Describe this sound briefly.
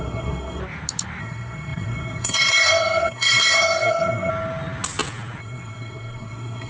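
Two loud ringing bell-like chime tones.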